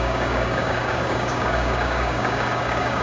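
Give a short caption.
Vevor MX400 mini lathe running steadily at speed, its motor and drive humming with a slow throb in the low end.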